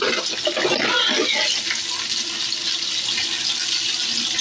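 Cauliflower florets frying in hot oil in a kadhai, a steady crackling sizzle.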